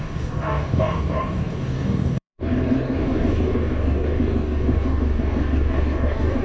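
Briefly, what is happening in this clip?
A dog barking repeatedly in short calls.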